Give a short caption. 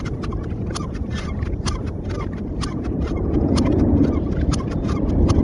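Outdoor ambience.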